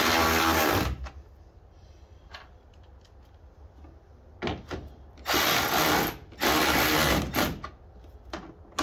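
Cordless power driver whirring in short bursts as it drives the 8 mm hex screws that hold a taillight housing to a pickup's bed: one run near the start, two longer runs in the middle, then a quick series of short pulses near the end as the screws seat.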